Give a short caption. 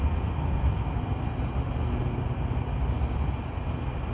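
Steady chorus of insects, such as crickets, keeping up a continuous high pulsing trill, over a low rumble.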